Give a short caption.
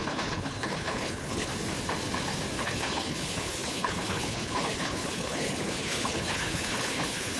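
Train wheels rolling on the rails close by, clattering over the rail joints.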